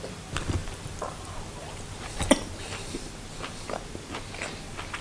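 A man biting and chewing a slice of cervelat sausage: soft, irregular mouth clicks and smacks, with one sharper click about two and a half seconds in.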